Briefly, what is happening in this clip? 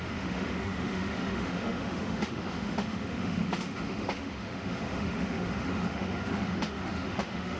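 Passenger coaches of a charter train rolling past, their wheels clicking and rumbling over the rail joints.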